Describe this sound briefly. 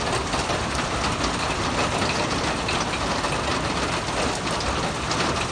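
Steady rain falling on wet ground and puddles, an even hiss of many small drops.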